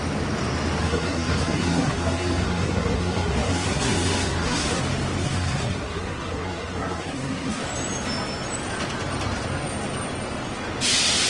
Soundscapes > Urban
Getting off the Bus and into the City(ST)
Recorded with Zoom H6studio XY built-in microphones.